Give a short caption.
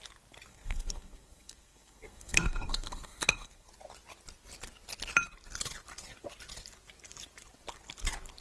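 A dog eating from a plate close to the microphone: wet licking and lapping, mixed with chewing and crunching of quail eggs and blueberries, in irregular runs of sharp clicks with louder bursts now and then.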